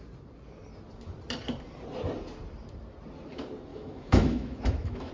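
Cupboard doors and drawers being opened and shut: a couple of light knocks, then three louder bangs close together near the end.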